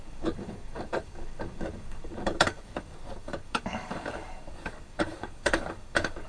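Brass fuel reservoir of a Weems & Plath yacht oil lamp being screwed by hand into the brass lamp body: a run of irregular small metallic clicks and scrapes from the threads and fittings, a few louder ones about two and a half seconds in and near the end.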